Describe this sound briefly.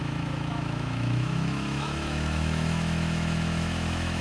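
Honda 125 motorcycle's single-cylinder four-stroke engine running under load, its rear wheel driving a roller and long shaft that turns a flour mill.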